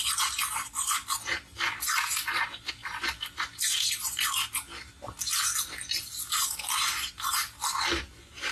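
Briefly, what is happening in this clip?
Chewing and crunching of a fluffy, snow-like block of frozen ice, close on a clip-on microphone: dense crackling crunches in clusters, one bite after another with short pauses between.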